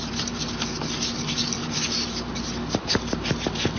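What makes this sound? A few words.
brush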